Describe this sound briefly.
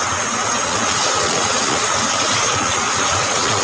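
Steady hiss and low hum of kofte and masala cooking over a high gas flame in a nonstick pan while a spatula stirs them.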